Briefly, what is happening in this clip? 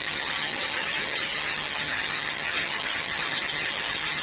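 Band sawmill blade cutting lengthwise through a teak block: a steady hiss of sawing with a high, even whine.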